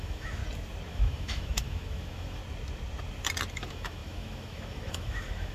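A handful of light clicks and taps from small objects being handled, over a steady low rumble.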